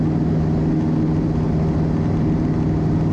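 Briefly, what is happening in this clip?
Cessna 172's piston engine and propeller running steadily in flight, heard from inside the cabin as a constant loud drone with a strong low hum that does not change.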